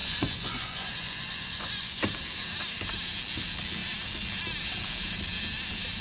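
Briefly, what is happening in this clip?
Trolling reel drag clicking rapidly.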